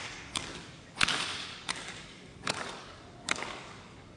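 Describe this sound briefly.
A forceful hissing Sanchin breath.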